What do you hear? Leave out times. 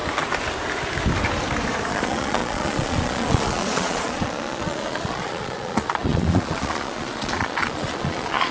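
Mountain bike ridden fast over a dirt and stony singletrack: steady rushing noise of tyres and air, with frequent sharp clicks and rattles from the bike jolting over stones and ruts.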